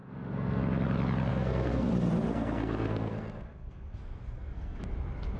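A loud engine fades in and passes by, its pitch shifting as it goes past, then dies away after about three and a half seconds. A steady low rumble is left after it.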